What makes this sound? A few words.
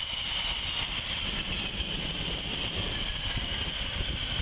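train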